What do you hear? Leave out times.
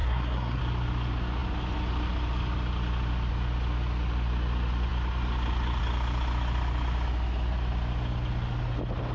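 Diesel engine of a semi-truck running steadily at low revs while the tractor-trailer is slowly backed up.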